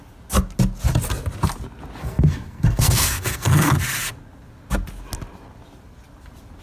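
Cardboard box flaps being pushed open and handled: a run of rubbing and scraping noises with small knocks, the loudest a dense scrape about three seconds in. A single knock follows a second later.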